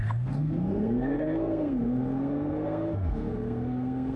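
2020 BMW Z4 M40i's turbocharged straight-six accelerating hard from a launch: the engine note holds steady for about a second, then climbs through the gears, the revs dropping at an upshift about one and a half seconds in and again about three seconds in, heard from the open-top cockpit.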